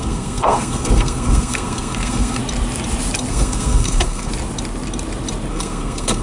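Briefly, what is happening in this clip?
Car cabin noise while driving at moderate speed: a steady low engine and tyre rumble.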